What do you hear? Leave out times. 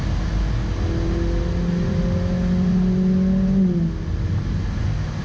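Ferrari 458 Italia's V8 engine cruising at highway speed, heard from inside the cabin over steady road and tyre rumble.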